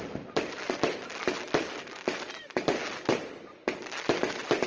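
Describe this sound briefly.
Evolution Fireworks 'Snowstorm' fireworks cake firing a continuous volley of shots.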